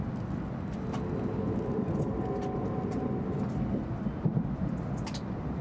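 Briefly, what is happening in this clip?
Steady low rumble of a 700 Series Shinkansen running, heard from inside the passenger car, with occasional short knocks from the running gear and a faint whine that comes and goes.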